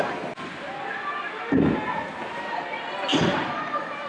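Two dull thumps in an ice rink, the first about two seconds in and the louder, the second about a second and a half later, over faint background voices.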